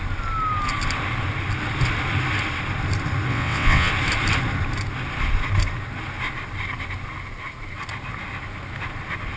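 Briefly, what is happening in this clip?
Mountain bike rolling fast down a dirt trail.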